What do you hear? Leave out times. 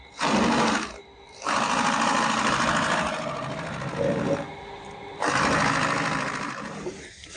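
Chaff cutter shredding a banana stem: a loud chopping rasp each time the stem is fed into the blades.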